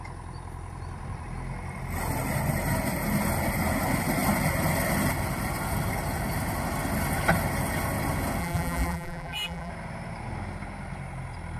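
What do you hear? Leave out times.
JCB backhoe loader's diesel engine running as the machine works, a steady low rumble.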